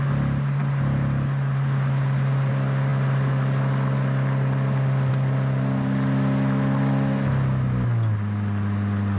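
Toyota GR86's 2.4-litre flat-four running through a GR Performance dual exhaust, holding a steady engine speed while driving. About seven and a half seconds in, the note drops and settles at a lower steady pitch.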